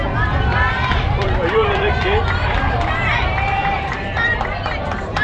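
Several voices talking and calling out over one another, with a steady low rumble underneath and a few sharp clicks near the end.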